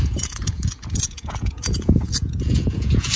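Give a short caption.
A large Kangal dog moving close by on dry grass and dirt, with footsteps and the rustle and knocks of a handheld phone.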